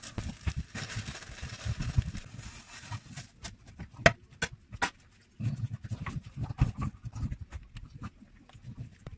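Kitchen handling sounds: a frying pan and fork clink as the omelette is slid onto a plate, with a few sharp clicks about four to five seconds in, over an irregular low rumbling.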